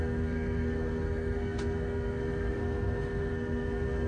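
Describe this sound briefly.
Cabin noise of an Airbus A320-232 from a window seat beside its IAE V2500 turbofan engine in the climb: a steady hum with several held tones over rushing air.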